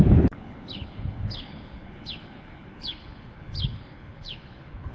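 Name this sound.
bird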